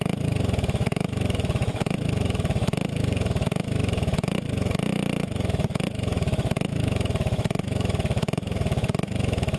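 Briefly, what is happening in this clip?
Kart's Briggs & Stratton Animal four-stroke engine idling steadily with an even low pulse, heard up close from the kart itself.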